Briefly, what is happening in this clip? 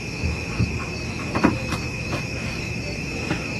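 Steady chirping of crickets.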